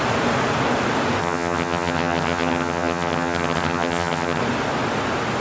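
Heavy rain falling steadily on leaves and a corrugated metal roof: an even, dense hiss that neither rises nor falls.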